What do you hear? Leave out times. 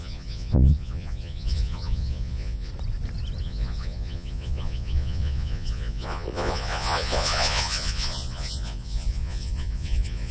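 Huskies in pond water, with faint sloshing and dog sounds over a steady low wind rumble on the microphone.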